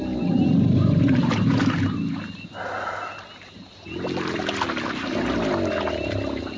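American alligators bellowing to advertise for mates in the breeding season: two long, deep bellows, the second starting about four seconds in.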